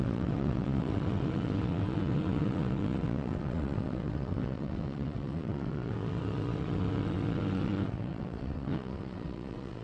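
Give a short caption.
2021 Yamaha MT-07's 689 cc parallel-twin engine on its stock Euro 5 exhaust, heard onboard while riding.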